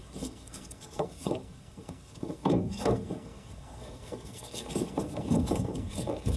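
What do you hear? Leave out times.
Irregular knocks, clicks and scraping from hands and a screwdriver on the sheet-metal cabinet of an air handler as the blower assembly is screwed in at the top.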